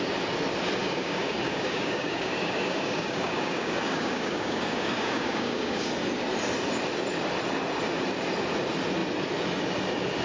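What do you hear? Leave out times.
Trains passing close along a station platform, with the steady running noise of wheels on rails.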